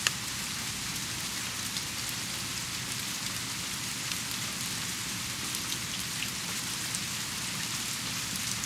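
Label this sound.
rain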